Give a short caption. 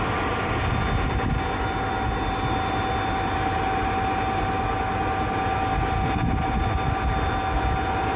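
Narrow-gauge White Pass & Yukon Route passenger train running along the track, heard from an open coach platform: a steady rumble of wheels on rails with a steady high ringing tone over it, and wind gusting on the microphone.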